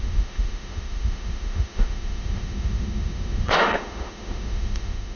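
A single shot about three and a half seconds in from a century-old Belgian six-shot pocket revolver chambered in .22 Short: one sharp, sudden report with a brief ringing tail, over a low background rumble.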